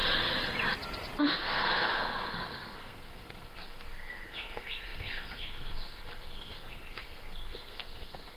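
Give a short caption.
A woman breathing heavily through pain in faint, ragged breaths and sighs.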